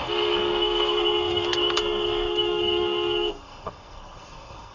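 Car horn held for about three seconds in two steady, close tones, then cut off abruptly, with a couple of faint clicks partway through, over low road noise.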